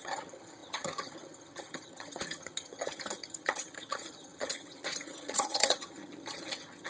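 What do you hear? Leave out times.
A large dog chewing and crunching raw meat and bone, with irregular sharp crunches and clicks throughout.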